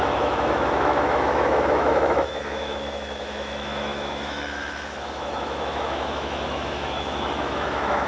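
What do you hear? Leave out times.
Table saw with a two-blade adjustable dado head running and cutting box-joint slots in a board held on end against a pin jig.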